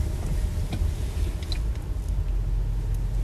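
Steady low rumble of a car being driven, heard from inside the cabin, with a few faint clicks.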